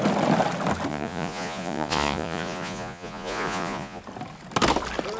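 Water sloshing and splashing as a hunter wades and handles a bundle of duck decoys on their lines, with two sudden louder hits, about two seconds in and near the end.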